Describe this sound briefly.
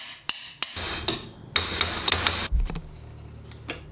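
Workshop build sounds. First a drill drives screws into the wheel hub, among assorted clicks and knocks.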